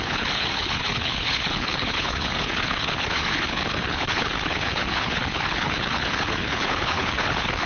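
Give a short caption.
F3 tornado winds blowing over a ground-level probe and its microphone: a loud, unbroken rush of wind noise that does not let up.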